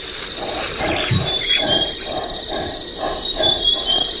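An animal calling in an evenly spaced series of about nine short notes, two or three a second, over a steady high insect trill.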